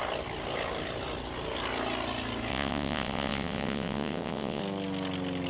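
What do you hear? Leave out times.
North American T-28 Trojan's radial engine and propeller on a low pass, growing louder as the plane closes in.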